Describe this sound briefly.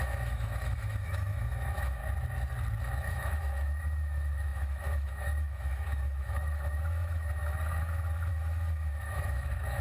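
Side-by-side UTV's engine running under way, heard from inside its open cab.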